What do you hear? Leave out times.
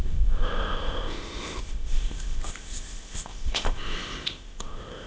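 A man breathing close to the microphone.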